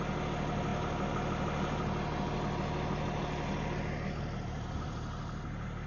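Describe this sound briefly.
Fire truck's diesel engine idling, a steady hum.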